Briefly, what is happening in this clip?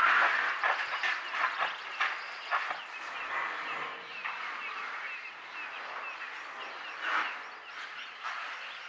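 Outdoor ambience of many small birds chirping, with a few louder knocks.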